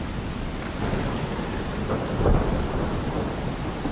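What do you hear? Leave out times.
Steady heavy rain with thunder.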